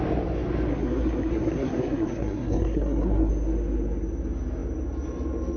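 Helicopter flying overhead: a steady low rumble with a thin high whine slowly falling in pitch, fading out over the last couple of seconds as it moves away.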